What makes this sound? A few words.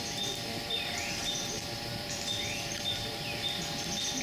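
wildlife chirps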